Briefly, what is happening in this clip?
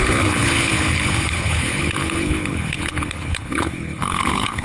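Honda CRF230 dirt bike's four-stroke single-cylinder engine under way.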